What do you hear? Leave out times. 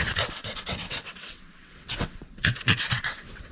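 French bulldog panting hard in quick, irregular breaths while tugging on and mouthing a rubber ring toy.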